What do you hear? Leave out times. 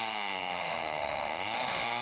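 Chainsaw ripping a coconut-palm log lengthwise.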